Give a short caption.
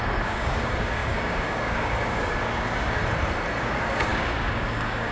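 City street traffic noise.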